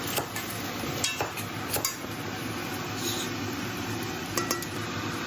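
A metal spatula scraping and knocking against a steel wok as a chicken stir-fry is scooped out into a pot, with scattered sharp clinks, over a steady low hum.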